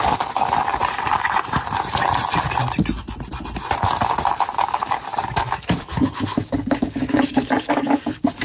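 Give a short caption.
Fast, aggressive ASMR scratching and tapping close to the microphone, a dense run of quick scratches and taps.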